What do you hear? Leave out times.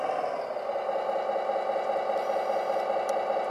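Engine sound of a radio-controlled scale model tractor running steadily.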